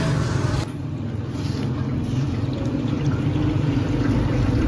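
Water running steadily into a large plastic water bottle from the tap of a water filtration plant, starting about a second in.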